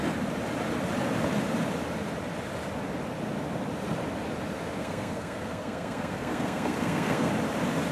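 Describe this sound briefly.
Sea water washing against the harbour edge, with wind buffeting the microphone.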